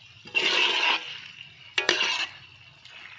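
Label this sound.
wok stirring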